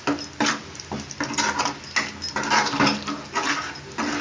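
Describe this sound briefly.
Steel spoon stirring thick masala paste in a kadhai, scraping against the pan's bottom in irregular short strokes.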